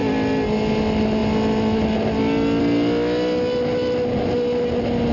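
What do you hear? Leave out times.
Single-seater race car engine at high revs, heard from on board: the pitch climbs through each gear, breaks at quick gear changes and dips as the car slows for corners, over and over.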